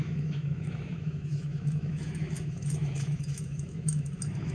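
Domestic cat purring steadily as it is stroked, a low continuous rumble that swells and eases, with faint metallic clinks from the tag on its collar.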